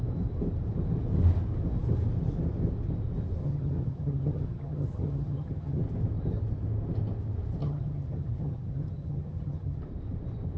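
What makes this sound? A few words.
suspension railway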